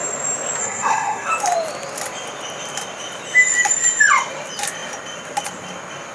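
An animal whining: several short calls that slide down in pitch, the loudest about three and a half seconds in, with thin high chirping calls alongside.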